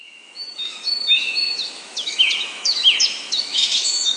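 Birds chirping and singing in a busy chorus of short high notes, many sweeping down in pitch and several overlapping. It fades in over the first second.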